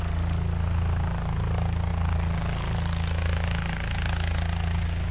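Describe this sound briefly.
Helicopter in flight.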